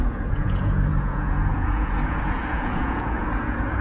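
Steady motor-vehicle noise: a low rumble under an even hiss. A low hum in it fades out a little under halfway through.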